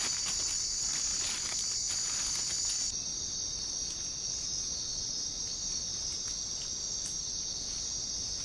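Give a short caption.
Steady, high-pitched chorus of night insects in tropical rainforest.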